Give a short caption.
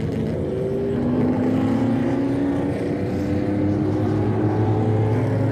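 Race car engines running at low revs as vintage race cars roll down pit lane one after another.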